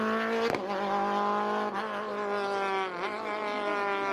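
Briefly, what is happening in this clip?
Rally car engines revving hard as the cars come past, the pitch climbing through each gear and dropping at every shift, over several separate passes. Late on, a quieter stretch is broken by a run of sharp cracks and pops.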